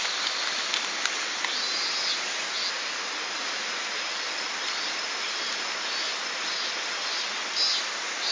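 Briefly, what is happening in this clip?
Steady rush of water.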